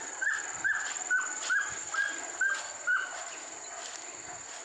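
A hunting dog yelping on a wild boar chase: about eight short, high yelps, each dropping slightly in pitch, a little over two a second, stopping about three seconds in.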